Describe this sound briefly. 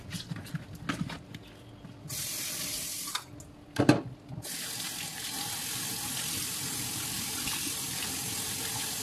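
Kitchen tap running into a stainless steel sink, turned on and off several times, while raw chicken pieces are rinsed and rubbed by hand in a plastic basin.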